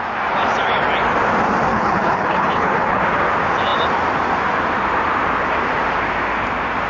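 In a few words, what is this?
rushing noise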